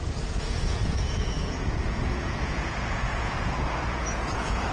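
Wind rumbling on an action camera's microphone and tyre noise on asphalt as a bicycle rides along a street, with road traffic. The sound drops out abruptly for an instant near the end.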